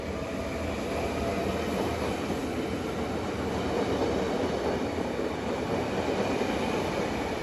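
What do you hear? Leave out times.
Dutch VIRM double-deck electric intercity train (two four-car units) pulling away from a platform.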